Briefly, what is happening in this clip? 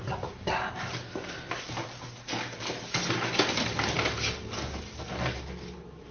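Papers and notebooks being rummaged through on a cluttered desk: sheets rustling and pages flapping as stacks are leafed through and shifted, with small knocks of things being moved, in an irregular run of handling sounds.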